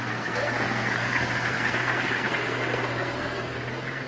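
A convoy of SUVs and a pickup truck driving slowly past on a dirt road: a steady mix of engine hum and tyre noise that fades slightly toward the end.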